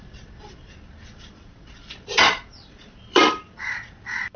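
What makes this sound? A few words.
birds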